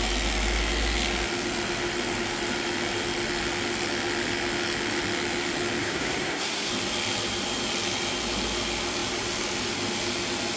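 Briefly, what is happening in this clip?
Cordless electric dog grooming clipper running with a steady hum as its blade shaves through a matted coat.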